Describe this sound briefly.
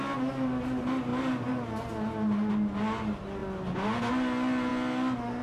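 Toyota Corolla T-Sport's four-cylinder engine heard from inside the cabin, running hard with its pitch stepping down at several gear changes. Later it settles to a lower, slowly falling note.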